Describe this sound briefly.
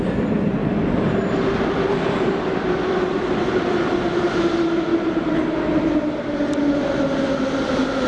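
An 81-717.5 metro train pulling into the station. Its motors whine over the rumble of the wheels, the pitch falling steadily as it slows.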